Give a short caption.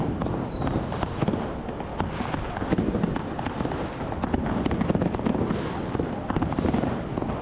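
New Year's fireworks and firecrackers going off without a break: dense crackling and bangs, with short high falling whistles now and then.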